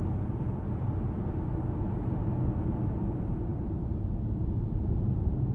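Steady low rumble of a car driving. A faint hiss above it dies away about three and a half seconds in.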